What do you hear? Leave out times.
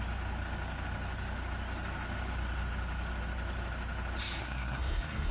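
Heavy truck's diesel engine running at a low, steady idle as the tanker truck creeps forward.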